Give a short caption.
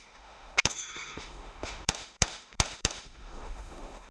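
Pistol fired rapidly at close range, mostly in quick pairs, with the shooter's movement between strings.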